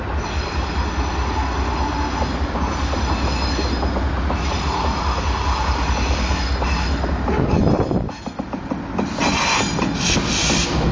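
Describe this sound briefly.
Freight train rolling past: a steady low rumble of wheels on rail, with high-pitched wheel squeal.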